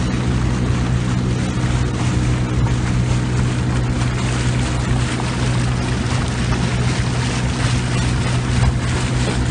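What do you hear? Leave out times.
A small boat's motor running steadily at cruising speed, a constant low hum, with water rushing past the hull and wind buffeting the microphone.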